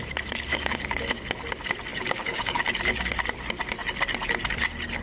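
Raw eggs being beaten by hand with a utensil in a plastic bowl: rapid, irregular clicking and scraping of the utensil against the bowl as the egg is whisked. A steady high hum runs underneath.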